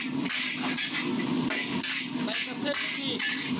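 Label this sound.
wok spatula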